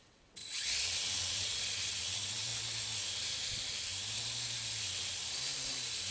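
Blade mQX micro quadcopter's four small electric motors and propellers spin up suddenly about half a second in and run with a steady high whine. The whir swells and sags in pitch every second or so. This is a hand-held test run, and the quad is working again.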